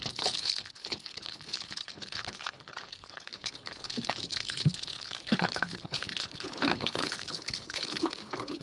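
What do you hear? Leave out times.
Handling noise from the recording device: steady rustling packed with many small clicks and clinks.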